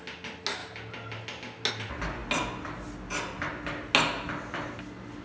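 A kitchen knife chopping walnuts on a stone worktop: sharp, irregular taps of the blade striking the stone, roughly one or two a second.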